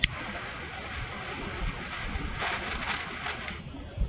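Butane torch lighter clicking on about a quarter second in, then its jet flame hissing steadily until it is shut off near the end, used to touch up a cigar that is burning unevenly. Wind rumbles on the microphone throughout.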